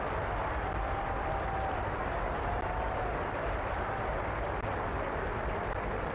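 Audience applauding steadily, with faint voices mixed into the clapping.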